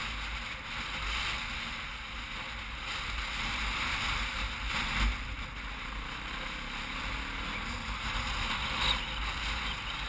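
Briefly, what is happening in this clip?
KTM 450 dirt bike's single-cylinder engine running as it rides along a gravel road, mixed with a steady rush of wind on the helmet camera, with a few brief knocks from bumps.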